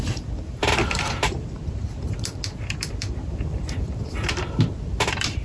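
Light, irregular clicks and taps of hands handling the opened plastic casing of a hard-drive docking station.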